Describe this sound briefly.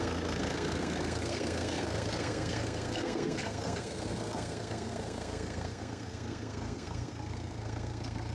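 Tractor's diesel engine running with a steady low drone.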